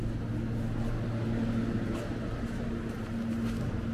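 Steady low mechanical hum with a drone and a higher tone that cuts in and out, and a few faint clicks over it.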